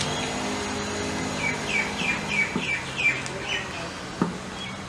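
A bird chirping: a quick run of about eight short chirps, each dropping a little in pitch, about four a second, over a low steady hum. A single sharp tap comes near the end.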